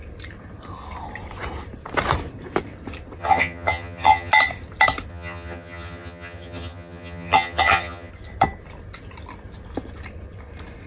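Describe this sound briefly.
Close-up eating sounds: chewing mouthfuls of Korean seaweed soup (miyeokguk) with rice.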